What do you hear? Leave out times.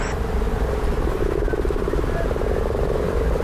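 Frogs croaking.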